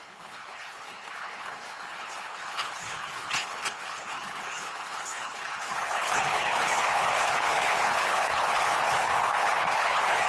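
Audience applauding, starting faint and building, then swelling louder about halfway through.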